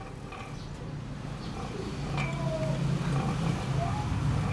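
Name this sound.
pulley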